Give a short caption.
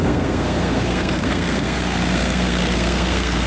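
Kubota SQ3330 diesel generator running steadily, its four-cylinder Kubota V3300 diesel holding a constant speed with the enclosure doors open.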